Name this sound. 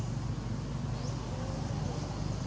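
ambient noise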